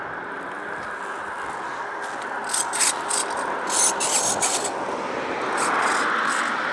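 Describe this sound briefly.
Steady outdoor background noise with scattered scraping sounds.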